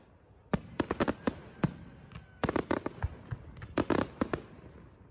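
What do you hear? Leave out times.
Aerial fireworks display.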